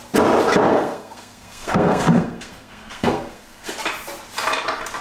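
Clunks and rattles of a metal roof crossbar and its mounting feet being handled and set against the car roof. There is a longer clatter just under a second in, then separate knocks every second or so.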